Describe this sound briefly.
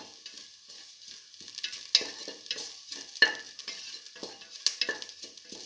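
Sliced shallots sautéing in oil in a steel pot.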